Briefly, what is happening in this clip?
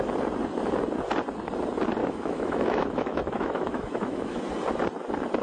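Wind buffeting the microphone of a phone carried on a moving vehicle, a loud steady rushing with frequent irregular gusts, over the vehicle's road and engine noise.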